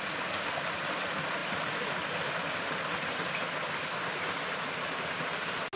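Small waterfalls spilling over rocks into a pool: a steady rush of falling water.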